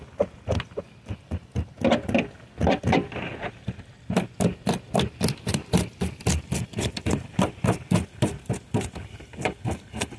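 Metal spoon scraping the scales off a small black drum: short rasping strokes, scattered at first, then a quick even run of about four or five a second from about four seconds in.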